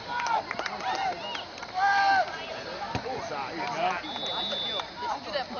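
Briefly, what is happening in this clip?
Sideline spectators' overlapping voices and shouts during a football play.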